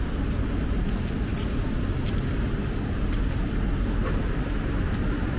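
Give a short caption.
Ambience of a wet city street: a steady low rumble of traffic, with scattered faint sharp ticks throughout.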